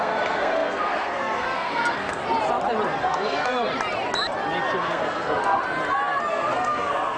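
Spectators in the stands at a football game talking and shouting, many voices overlapping without a break.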